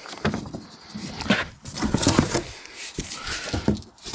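Corrugated cardboard packing being pulled, bent and torn by hand: an irregular run of scrapes, crackles and rips.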